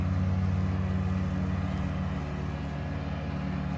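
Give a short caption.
John Deere 2320 compact tractor's three-cylinder diesel engine running steadily under load while its mid-mount mower deck cuts high grass. It grows louder and softer as the tractor moves nearer and farther away.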